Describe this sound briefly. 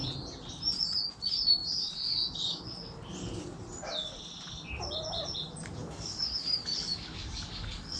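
Small birds chirping in a dense run of quick, high-pitched twitters.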